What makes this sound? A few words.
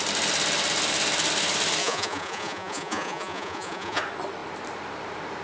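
sewing machine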